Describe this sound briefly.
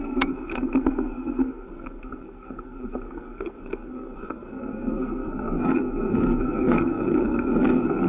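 Wind rushing over the microphone and road noise while riding a bicycle in traffic, with scattered sharp clicks and knocks.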